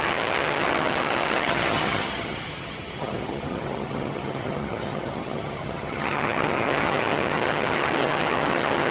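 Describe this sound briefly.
Atlantic surf breaking on a sandy beach: waves crash and wash up the shore in long surges.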